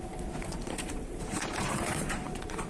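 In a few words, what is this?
plastic bag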